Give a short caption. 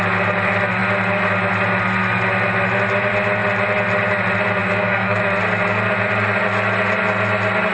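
GAUI QuadX quadcopter's electric motors and propellers, heard from the onboard camera, running with a steady loud buzzing hum whose pitch wavers slightly as the throttle changes.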